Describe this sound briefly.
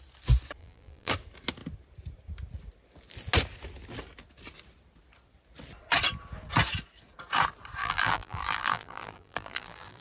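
Hand work with wood: irregular sharp knocks and snaps.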